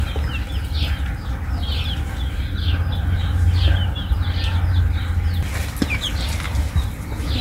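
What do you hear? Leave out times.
Many small birds chirping busily in short, quick calls, with a steady low rumble underneath.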